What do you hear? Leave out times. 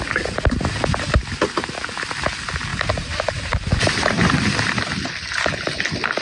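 Gale-force wind of around 30 knots gusting hard across the microphone, with rain and spray splashing and water sloshing around the boat.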